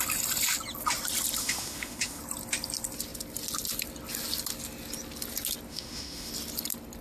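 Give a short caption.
Live prawns flicking in a wet fishing net as the catch is handled: irregular small clicks and crackles with a little dripping water.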